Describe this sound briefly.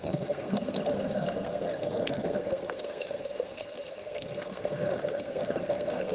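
Muffled underwater sound picked up by a camera held under the sea: a steady hum with a wash of water noise and many scattered sharp clicks, swelling and fading slowly.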